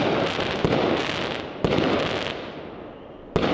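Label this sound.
firework cake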